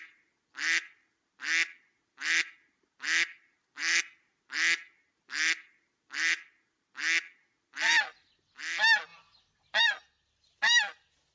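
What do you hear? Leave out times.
A duck quacking over and over.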